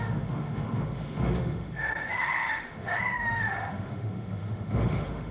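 Rooster crowing: one drawn-out crow about two seconds in, over a low steady rumble.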